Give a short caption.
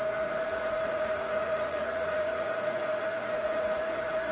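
Commercial blender under its sound-enclosure cover, blending ice with coconut water, milk, coffee and coconut meat into a frappe.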